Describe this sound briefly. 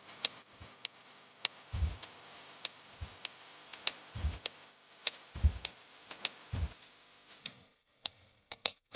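Light plastic clicks and several soft, low knocks at irregular intervals from handling a vacuum blood-collection tube in its plastic holder during a venous blood draw.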